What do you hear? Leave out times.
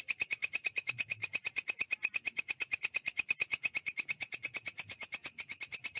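Walang kecek katydid (green bush cricket) calling: a fast, even train of sharp, high-pitched clicks.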